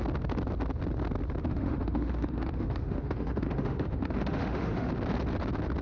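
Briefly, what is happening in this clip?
Caterham Super Seven engine running hard at speed on a track, mixed with heavy wind buffeting on the microphone in the open cockpit.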